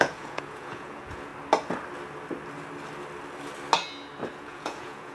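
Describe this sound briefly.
Irregular clinks and knocks of a utensil and hand against a stainless steel mixing bowl while ground meat stuffing is mixed, with a soft squelch of the mixture between them.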